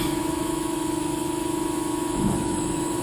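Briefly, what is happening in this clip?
CNC tube bending machine running with a steady mechanical hum.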